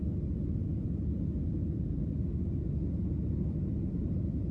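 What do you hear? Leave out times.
Steady low rumble of a Boeing 737-700's CFM56 jet engines and rushing air, heard inside the passenger cabin during the climb after takeoff.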